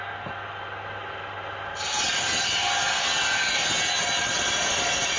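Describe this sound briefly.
Large bench-mounted circular saw ripping palm wood.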